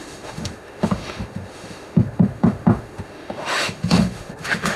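Fingers knocking and tapping on a sealed, shrink-wrapped cardboard trading-card box (2019 Topps Tier One hobby box), with four quick knocks a little over two seconds in, then a brief rustle and a few light clicks of handling.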